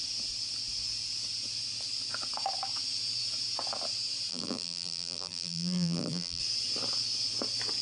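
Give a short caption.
Lumps of edible gypsum clay being chewed: scattered soft crunches and clicks over a steady high hiss.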